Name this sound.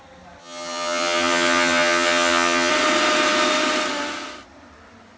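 mixer grinder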